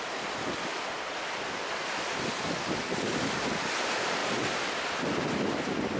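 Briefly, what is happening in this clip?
Small sea waves breaking and washing up a sandy beach in a continuous surf wash that swells and eases.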